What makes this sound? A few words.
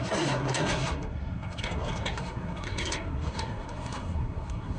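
grill igniter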